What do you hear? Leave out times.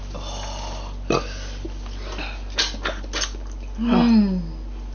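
Eating sounds: scattered sharp mouth clicks and smacks while fried fish is eaten by hand.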